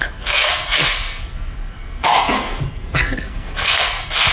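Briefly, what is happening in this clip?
Toy foam-dart blaster firing repeatedly, a sharp puff of air with each shot, about ten shots at uneven spacing.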